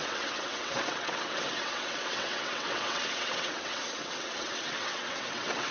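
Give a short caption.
Vegetables sizzling in a hot steel wok as they are stirred with a wooden spatula: a steady frying hiss with a few light scrapes and clicks.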